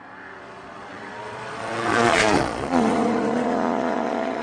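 Porsche Boxster Spyder's 3.8-litre flat-six accelerating toward and past: the engine note climbs as it approaches, peaks in a loud rush about two and a half seconds in, then drops in pitch and holds steady as the car pulls away, fading near the end.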